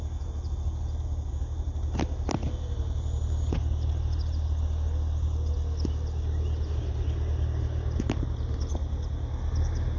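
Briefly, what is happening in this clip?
Wind buffeting the microphone as a steady low rumble. A few sharp clicks cut through it.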